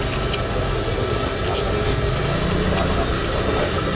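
Steady low hum of an idling motor vehicle engine, with short sharp clicks and slurps from noodles being sucked up with chopsticks.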